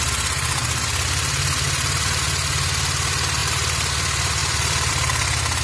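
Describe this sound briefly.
Electric drill driving a homemade wooden reciprocating-saw mechanism, switching on suddenly and running steadily: a motor whine over a fast, even rattle of the blade and its linkage.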